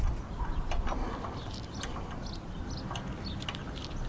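Scattered light metal clicks and ticks from handling the pin and handle of a steel motorcycle jack, with small birds chirping now and then. A low rumble is heard near the start.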